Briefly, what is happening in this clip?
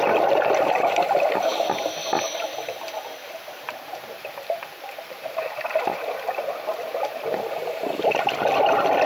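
A scuba diver breathing through a regulator underwater.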